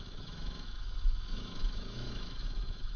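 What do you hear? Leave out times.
Bajaj Pulsar RS200's single-cylinder engine running at low speed over a rough dirt track, under a constant deep rumble from the bumpy ride.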